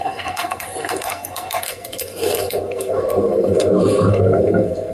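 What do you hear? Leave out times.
A pen nib scratching and ticking across paper in short bursts of writing, with pauses between them.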